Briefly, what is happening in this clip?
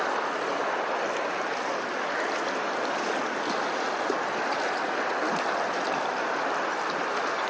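Steady wash of lapping, rippling open water.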